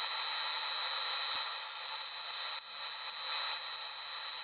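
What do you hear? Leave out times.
A run of woodturning machine sounds.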